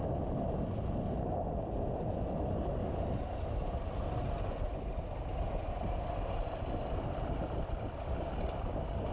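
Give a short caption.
Motorcycle engine running at low riding speed, heard from the rider's own bike, with wind rumbling on the microphone.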